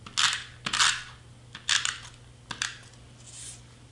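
Double-sided tape runner drawn along the edge of a cardstock cut-out in about five short strokes, each a brief scratchy zip, with a light click or two between them.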